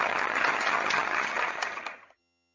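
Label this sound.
applause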